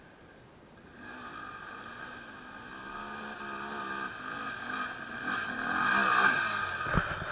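Dirt bike engine revving up and down under load as it climbs a steep hill, growing louder as it comes closer, with a few sharp knocks near the end.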